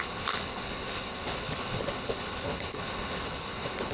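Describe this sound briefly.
Scattered sharp clicks and taps of fingertips and fingernails on an Irix lens's metal rear mount and rear filter holder while a gelatin ND filter is pressed into place, over a steady faint hiss.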